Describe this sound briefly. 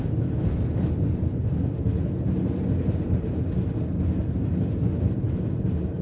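Cable car running.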